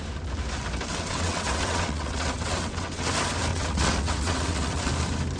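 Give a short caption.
A car driving through a storm, heard from inside the cabin: the steady low rumble of engine and tyres on a wet road, with wind gusts and rain buffeting the car.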